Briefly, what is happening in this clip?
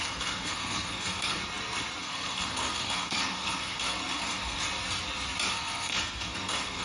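Glass marbles rolling on the steel wire track of a rolling ball sculpture.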